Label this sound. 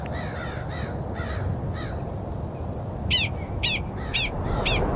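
animal calls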